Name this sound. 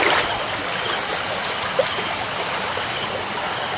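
stream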